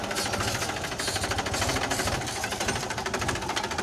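Mahindra 265 DI tractor's three-cylinder diesel engine running steadily with a rapid, even beat while pulling a disc harrow through the field.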